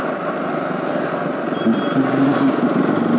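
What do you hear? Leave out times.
KTM RC 200's single-cylinder engine running steadily as the motorcycle is ridden, with wind noise over the microphone.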